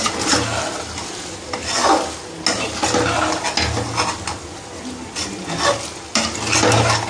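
Metal spoon stirring thick, creamy macaroni in a metal kadhai, with irregular scrapes and clinks of the spoon against the pan.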